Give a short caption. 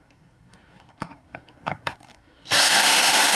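Cordless drill-driver unscrewing the three screws that hold on a motorcycle air-box snorkel.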